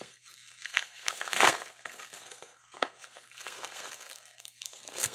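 Crinkling and rustling of a padded mailer envelope being handled, with a louder burst of crinkling about one and a half seconds in.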